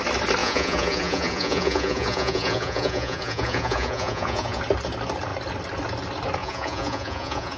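Fresh apple juice poured in a steady trickle from a stainless steel bowl through a mesh strainer and funnel, filling a plastic bottle.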